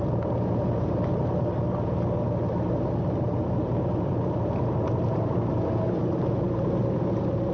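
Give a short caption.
Boat engine running steadily, a low even drone.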